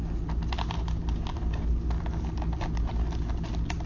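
Light, irregular clicking and crackling of a shrink-wrapped trading card box being handled by gloved hands as they work at getting it open, over a low steady hum.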